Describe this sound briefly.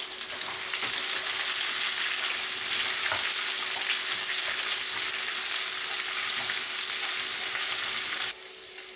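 Sliced garlic and green onion sizzling in hot oil in a frying pan as they are stirred with wooden chopsticks.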